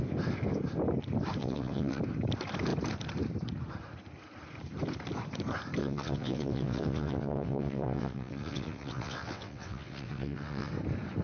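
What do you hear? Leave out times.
Wind buffeting an action camera's microphone as a mountain bike descends a dusty dirt flow trail at speed, with tyres rolling over dirt and loose rock and the bike rattling.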